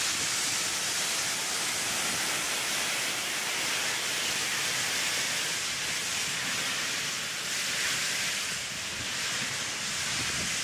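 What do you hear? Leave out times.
Southern Railway U class 2-6-0 steam locomotive starting away with its cylinder drain cocks open: a loud, steady hiss of escaping steam.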